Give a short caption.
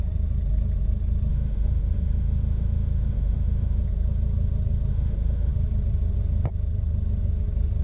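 Subaru Sambar kei truck's engine running at a steady idle.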